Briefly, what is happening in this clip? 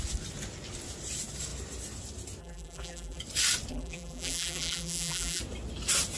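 A dog rubbing and crunching in snow.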